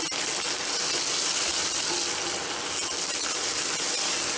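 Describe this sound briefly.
Sliced onions sizzling steadily in a hot cast iron wok as they are stir-fried, with a few sharp knocks of a wooden spatula against the pan.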